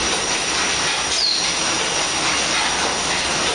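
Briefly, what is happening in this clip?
Paddle steamer's steam engine running: a steady mechanical clatter with hiss from the working machinery.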